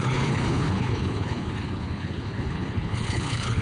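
Steady rumble of vehicles moving in road traffic: engine and road noise, with a brief hiss a little after three seconds in.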